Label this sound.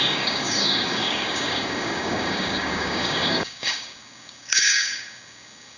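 lighter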